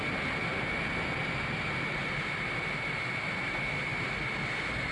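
Boeing Dash 80 prototype's Pratt & Whitney jet engines running steadily: a loud rushing noise with a high, steady whine, cutting off suddenly at the end.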